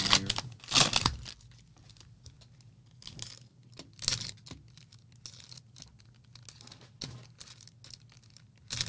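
Cellophane wrappers of football card cello packs being torn open and crinkled by hand. There is a loud rip at the start and another about a second in, then faint scattered rustles and a short burst of crinkling near the end.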